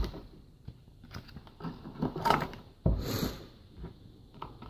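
Hands handling a small cardboard box and a USB charging cable: faint scattered clicks and rustles, with a sharper knock about three seconds in.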